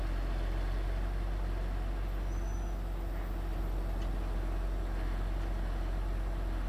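Motor vehicle engine running steadily, a constant low hum.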